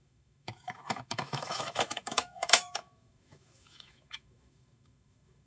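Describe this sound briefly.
Motorised sliding 3D Shuttle CD changer of an Alpine 3DA-W880E car head unit running through its mechanism. A few scattered clicks and two short beeps come first.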